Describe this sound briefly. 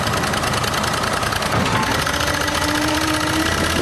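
Kohler Command 25 hp engine of a truck-mounted Bradco backhoe running steadily, driving the hydraulics.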